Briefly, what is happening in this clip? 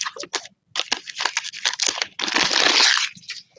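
Foil wrapper of a trading-card pack being torn open and crinkled as the cards are pulled out.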